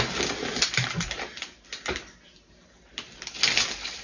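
Plastic snack bag of Flamin' Hot Cheetos crinkling as a hand reaches in for chips: a sharp crackle at the start fading into soft rustling, a brief lull, then a few light clicks near the end.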